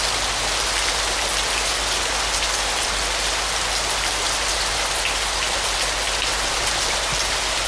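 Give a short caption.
Steady hiss of falling, splashing water, like heavy rain or a waterfall, with scattered sharper drip-like ticks.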